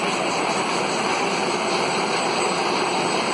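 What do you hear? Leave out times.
Gear hobbing machine running, a steady mechanical din with no change in pace or breaks, and a faint thin high whine over it.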